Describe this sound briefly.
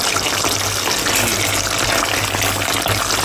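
Jackfruit curry simmering in a clay pot, a steady liquid bubbling and sizzling.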